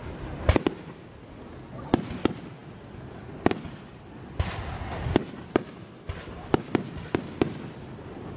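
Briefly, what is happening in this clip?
Aerial fireworks shells bursting in quick succession: a string of sharp booms at irregular intervals, some close together in clusters.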